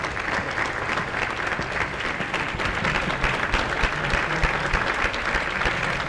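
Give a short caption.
An audience applauding.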